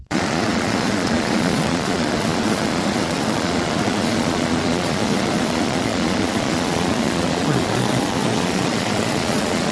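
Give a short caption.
Small mountain stream cascading over rocks.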